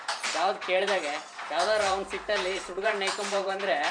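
A man talking, with frequent short sharp clicks and clinks sounding in the background throughout.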